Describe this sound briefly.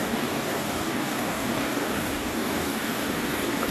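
A small mountain stream splashing and rushing down a short cascade through a narrow rock cleft, a steady, even sound of running water.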